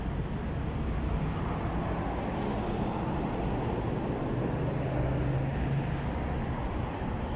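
Steady car engine and road noise of a car on the move, with a low hum that grows a little stronger about halfway through.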